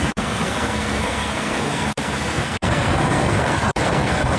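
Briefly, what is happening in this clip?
Fishing boat's engine running steadily, its sound changing abruptly at several points along the way.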